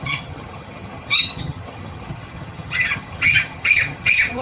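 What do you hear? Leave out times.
Partridge chicks peeping: a few single high-pitched peeps.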